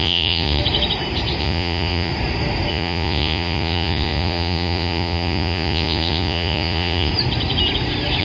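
Wild bush soundscape: a steady, high-pitched insect drone, with birds chirping and giving short, rapid trills near the start and again in the second half.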